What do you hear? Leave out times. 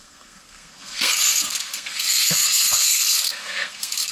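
Mechanical ratcheting clicks from a spinning fishing reel as a brook trout takes the jig.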